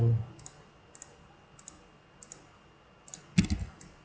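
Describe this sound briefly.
Computer mouse clicks, about a dozen short sharp ones spaced irregularly.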